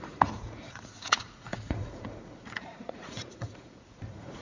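Scattered soft clicks and paper rustling of a book being handled at a lectern microphone, the sharpest click about a second in.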